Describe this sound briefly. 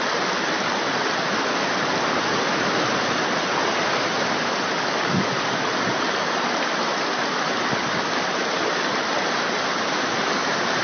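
Steady rush of water among rocks, from surf washing between boulders and a shallow creek running over stones.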